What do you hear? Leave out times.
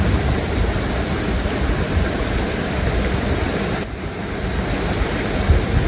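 Steady rush of a flowing stream.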